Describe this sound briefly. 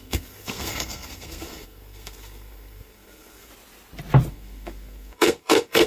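Hand work with tape and foam sheet.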